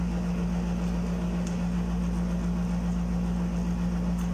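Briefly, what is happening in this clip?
A steady low hum holding one constant pitch, with faint clicks of chewing on a fried hash brown now and then.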